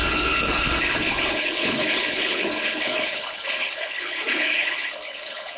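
Toilet flushing: a loud rush of water that dies away gradually over several seconds.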